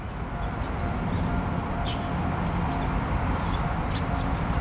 森林之歌, Chiayi City - Next to the railway track
Next to the railway track, Traffic sound, bird sound, The train runs through
Zoom H2n MS+XY + Spatial audio
West District, Chiayi City, Taiwan, 18 April 2017, 12:04